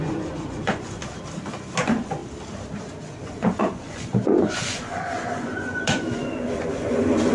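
A few soft clicks and knocks from a rice cooker being handled, its plastic lid and body bumped and opened. The loudest knock comes about four seconds in.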